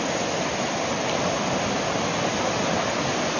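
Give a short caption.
Ocean surf breaking on a sandy beach: a steady, even wash of waves.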